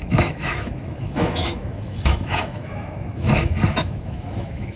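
Chef's knife cutting raw beef and knocking on a wooden cutting board: a series of irregular chops, the loudest about three and a half seconds in.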